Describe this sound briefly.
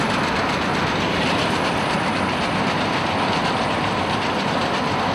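R-class 4-6-4 steam locomotive and its train running fast in reverse, tender-first, a steady rush of running noise with rail clatter, heard from a moving car alongside.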